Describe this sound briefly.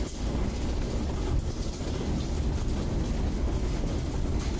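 Steady engine and road noise inside a moving vehicle's cabin at driving speed: a loud, low, even rumble with hiss above it.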